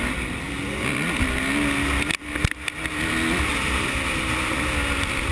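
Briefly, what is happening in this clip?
Motocross dirt bike engine revving up and easing off over and over while the bike is ridden hard round the track, its pitch rising and falling with the throttle.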